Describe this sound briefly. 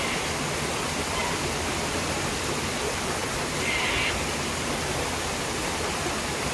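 Steady rush of a waterfall, with a few short, distant cockatoo screeches.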